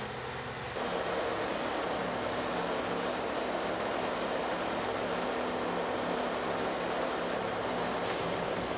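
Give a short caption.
Plasser & Theurer 08-32 Unimat 4S switch-tamping machine running as it tamps a railway turnout.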